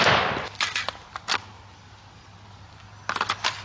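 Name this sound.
shotgun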